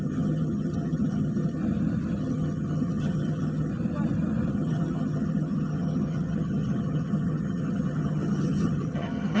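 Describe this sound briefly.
Several sport motorcycle engines running together at idle, a steady low rumble.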